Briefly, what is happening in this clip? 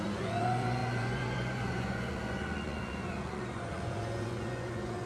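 Caterpillar 990 wheel loader's diesel engine revving up and dropping back again and again as it lifts and tips its bucket.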